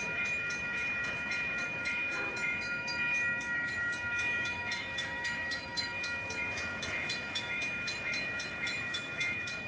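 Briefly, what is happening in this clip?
Double-stack intermodal freight train rolling slowly past, a steady rumble and rattle of the cars. Over it a grade-crossing bell rings without a break, in an even repeating pulse.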